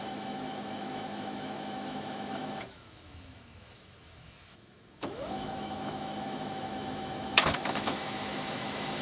REcording of a laser printer
photocopier, print